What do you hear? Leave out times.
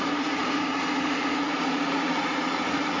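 Heavy hydraulic scrap-handling machinery running steadily: a constant drone with one strong hum, from the Bonfiglioli Squalo 2000 inclined shear and the material handler feeding it. Faint clanks of scrap metal come through as the grab works over the shear box.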